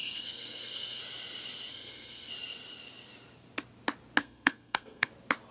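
A soft, steady hushing hiss like a long comforting 'shhh', lasting about three and a half seconds. Then comes a quick run of about eight sharp clicks, three or four a second.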